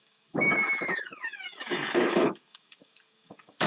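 Refrigerator door opening with a brief squeak and then bumping shut about two seconds in, followed by a few light clicks and a sharp knock near the end.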